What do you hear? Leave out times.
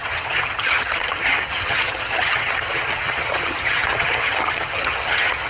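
Footsteps on grass and loose stones, with irregular crunches and small knocks and the rustle of clothing and gear as people walk.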